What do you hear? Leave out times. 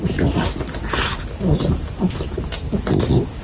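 French bulldog licking and nibbling another French bulldog's head, with soft wet mouthing and chewing sounds and several short, low grunts.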